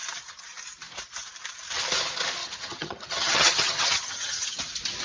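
Aluminium foil over a roasting pan crinkling and rustling faintly as it is handled, louder from about halfway through.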